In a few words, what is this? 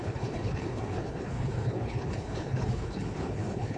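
steam train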